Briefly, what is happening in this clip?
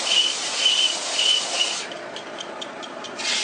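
Homemade plywood 6x48-inch belt sander running while a wooden block is pressed against the moving sanding belt.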